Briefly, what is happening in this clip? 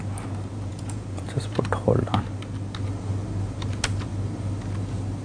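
Sparse, irregular clicks of a computer keyboard and mouse over a low, steady hum.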